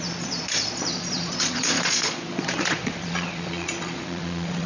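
Sharp metallic clinks and knocks of steel tongs and a crucible being handled during an aluminium casting pour, a few scattered strikes with the loudest about a second and two seconds in, over a steady low hum. A small bird chirps a quick run of descending notes near the start.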